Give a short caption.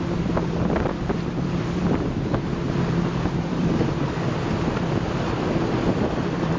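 Motorboat engine running at steady cruising speed under load while towing a tube, a steady drone, with water rushing in the wake and wind buffeting the microphone.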